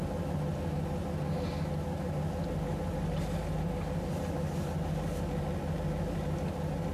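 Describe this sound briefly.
1985 Camaro IROC-Z's 305 Tuned Port Injection V8 (LB9), fitted with a very mild Lunati cam, idling steadily in park while it warms up from a cold start, heard from inside the cabin.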